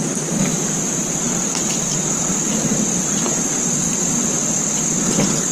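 Steady, high-pitched insect chorus, with one sharp click a little under two seconds in.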